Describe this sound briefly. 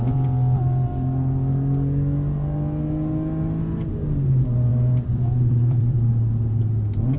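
BMW E46 M3's S54 inline-six, fitted with a K&N intake and Megan Racing exhaust, accelerating through the gears of its manual gearbox.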